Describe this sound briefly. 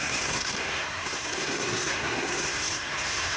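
Wood lathe turning a pale wood blank while a long hand-held turning tool cuts it: a continuous hissing scrape of shavings peeling off, swelling briefly several times as the tool bites harder, over a steady low hum.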